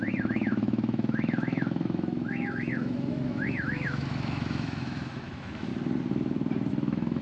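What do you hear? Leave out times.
Street traffic, with motorcycles and other vehicles running and passing steadily.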